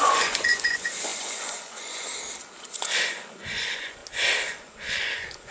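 Hunting dog breathing hard at close range, short noisy breaths in a steady rhythm.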